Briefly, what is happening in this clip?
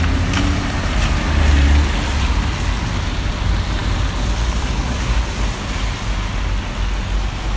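City street traffic noise on a rainy day: a steady wash of cars on wet road.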